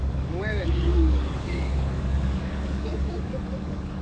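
Low, steady rumble of a motor vehicle engine idling, with a brief faint voice about a second in.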